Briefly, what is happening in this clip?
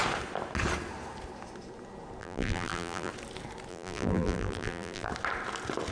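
Blue-dyed gym chalk and dried cloud soap crushed and crumbled by hand, giving irregular sharp crunches and crumbly rustling.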